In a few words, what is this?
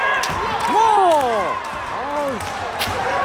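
kendo match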